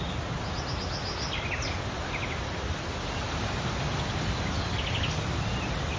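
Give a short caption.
Outdoor grassland ambience: a steady noisy hiss with scattered short songbird chirps and trills throughout.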